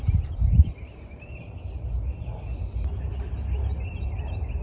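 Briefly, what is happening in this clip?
Unboxing handling sounds: a robot mower's plastic power adapter, its cable and cardboard packing inserts knocking and rustling.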